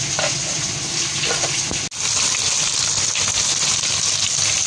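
A few light knife cuts through okra on a wooden chopping board. About two seconds in, a steady sizzle takes over as white radish, okra and chillies stir-fry in hot oil in a wok.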